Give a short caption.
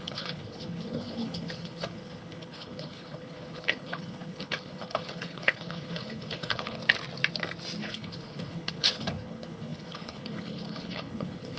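Lumps of dry, dusty mud crumbled by hand, with soft crunching and crumbs and powder pattering down into a tub of dry mud dust. Sharp little crackles come at irregular moments, a few louder than the rest.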